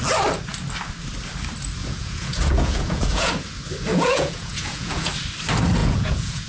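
A few dull thumps and knocks of household things being handled on a carpeted floor, the loudest about five and a half seconds in, as a plastic washbasin is set down.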